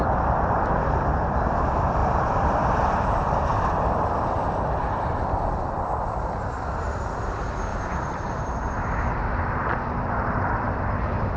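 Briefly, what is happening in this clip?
Horizon Hobby Viper 70 mm electric ducted-fan RC jet in flight: a steady rushing whoosh of the fan, swelling and fading as the jet passes.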